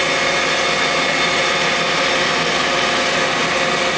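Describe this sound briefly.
Bandsaw running steadily as it cuts a circle out of a board blank rotated by hand on a pivot-pin jig.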